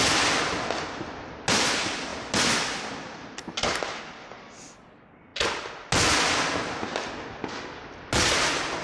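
Aerial firework shells bursting overhead: about six loud booms in quick succession, each dying away over a second or more, with a few lighter pops between them.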